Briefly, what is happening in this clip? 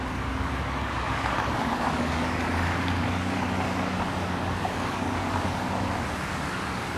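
Street traffic with a nearby motor vehicle's engine running, a steady low drone under a wide hiss of road noise.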